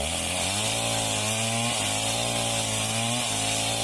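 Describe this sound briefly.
Small two-stroke chainsaw ripping a log lengthwise along the grain.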